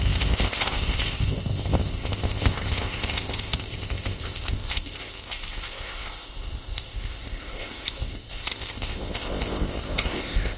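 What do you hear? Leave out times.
Yeti SB6 mountain bike descending a dirt downhill trail at speed: a steady low rumble of tyres on packed dirt and wind on the camera microphone, with frequent sharp clicks and rattles from the bike over bumps.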